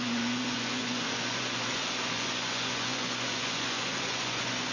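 Lincoln Electric Mini Fume X-Tractor fume extractor, its brushed fan motor just switched on: the hum rises and settles at the very start, then it runs steadily on its low setting, a loud even rush of air with a steady hum.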